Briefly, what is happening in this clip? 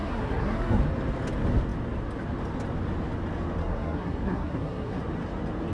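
Road noise inside a moving car's cabin: a steady low rumble of engine and tyres.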